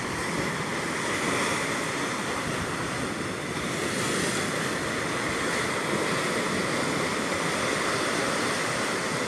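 Sea surf washing and breaking against the foot of a rock cliff, a steady rushing wash heard from above, with a short knock right at the start.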